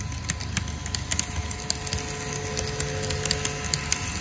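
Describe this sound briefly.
N-gauge model train (TOMIX E231 series) running along its track, its wheels clicking quickly and steadily over the rail joints. The clatter grows louder and denser as the train nears and passes close by.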